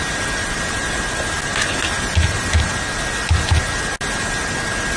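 Computer keyboard keys being typed, a short run of about six separate key clicks in the middle, over a faint steady high hum and hiss.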